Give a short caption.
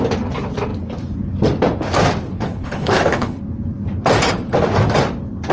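Footsteps and knocks on a metal roof and steel canopy frame.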